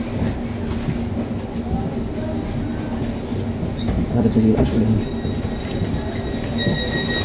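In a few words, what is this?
electric train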